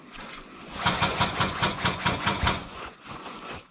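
Airsoft rifle firing one rapid full-auto burst of evenly spaced shots that starts about a second in and lasts nearly two seconds.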